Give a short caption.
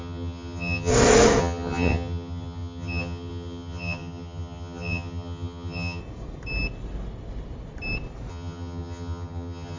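Keypad on a banding machine's control panel beeping as its buttons are pressed: a series of short beeps, some in quick runs. Earlier there is a stretch of low rumbling noise and a few loud bursts of hiss.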